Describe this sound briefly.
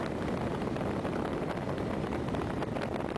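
Steady rush of road and wind noise from a moving vehicle.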